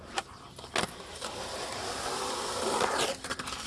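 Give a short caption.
Skateboard on rough concrete.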